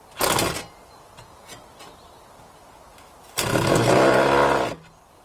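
Electric power saw run in two short bursts, a brief blip about half a second in and a longer run of about a second and a half near the end, while cutting a wooden slat.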